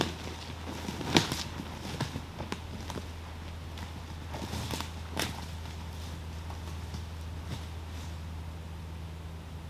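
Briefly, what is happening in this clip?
Footsteps crunching through dry leaf litter and twigs on the forest floor, irregular and thinning out as the walker moves away.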